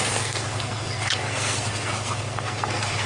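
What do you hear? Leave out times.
Songbirds chirping and calling in the background over a low steady hum, with a few faint clicks and spells of rustling hiss.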